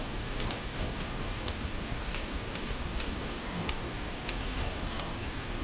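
Light clicks of a computer mouse, about ten at uneven intervals.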